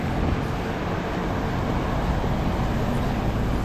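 Steady city street noise: a low rumble of traffic with no distinct events.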